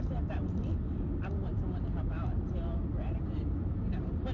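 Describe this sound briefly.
A woman talking inside a moving car, over the steady low rumble of road and engine noise in the cabin.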